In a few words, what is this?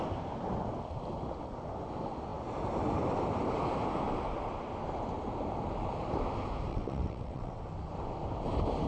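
ocean surf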